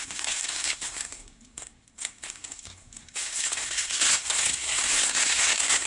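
Foil-lined snack packet crinkling as it is cut open with scissors and pulled apart by hand. The crinkling drops away for a couple of seconds in the middle, then comes back louder and denser from about three and a half seconds in as the packet is opened up.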